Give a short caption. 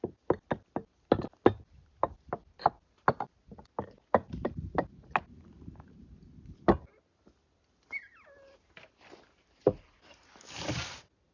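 Terracotta clay pots and lids knocking on a wooden plank table as they are set down one after another: a quick, irregular run of hard knocks, thinning to a few single knocks.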